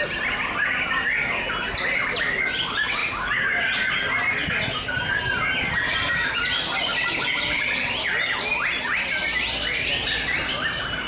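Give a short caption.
Many caged white-rumped shamas (murai batu) singing at once: a dense tangle of overlapping whistles, chirps and chattering phrases.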